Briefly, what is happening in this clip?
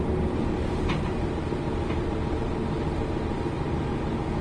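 Mercedes-Benz Citaro Facelift LE bus's diesel engine idling steadily, with a few short sharp clicks.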